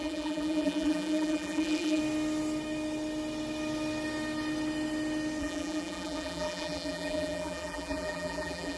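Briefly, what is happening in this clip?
PrintNC CNC router spindle cutting 17 mm construction plywood with a 6 mm two-flute cutter on a roughing contour pass: a steady high-pitched whine of several tones over a hiss of air blowing from the coolant nozzle.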